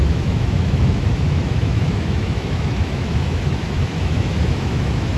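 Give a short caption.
Heavy thunderstorm rain pouring down with gusting wind: a steady hiss over a low rumble.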